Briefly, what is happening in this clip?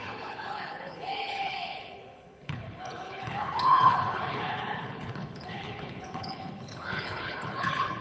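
Basketball game in a gymnasium.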